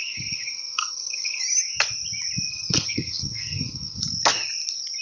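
Steady high-pitched insect buzz with a few bird chirps. Two sharp knocks, one about three seconds in and a louder one about four and a half seconds in, heard as chopping.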